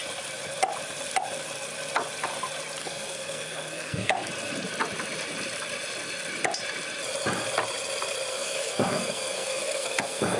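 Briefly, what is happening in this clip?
Tap water running and splashing into a plastic basin as snails are washed by hand.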